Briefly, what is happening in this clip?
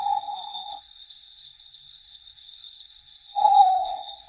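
Crickets chirping in a rapid, even pulse, with an owl giving five single short hoots.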